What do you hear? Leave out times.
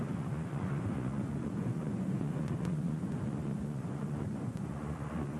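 Boeing 707 jet airliner on approach, its engines making a steady low rumble, with wind buffeting the microphone.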